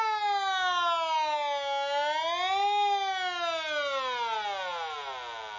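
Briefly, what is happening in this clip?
ContiTest 503 continuity tester whistling as it charges a 470 µF electrolytic capacitor.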